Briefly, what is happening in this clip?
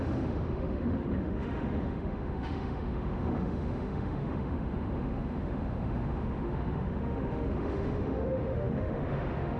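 Overhead bridge crane hoisting and travelling along its rails: electric motors whining over steady machine noise, with scattered clanks and knocks.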